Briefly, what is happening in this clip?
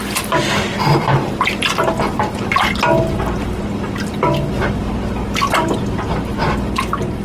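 A plastic potato masher pushing cooked potato down into a pot of hot, milky soup base: irregular wet squelches and splats.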